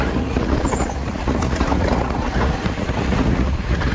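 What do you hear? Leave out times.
Hardtail mountain bike rolling fast down a dirt trail strewn with dry leaves: a steady rumble of knobby tyres over dirt and roots, with occasional sharp knocks and rattles from the bike.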